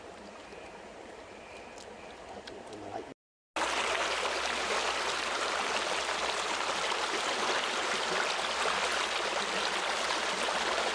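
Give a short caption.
Steady, even rush of flowing water, loud and unchanging.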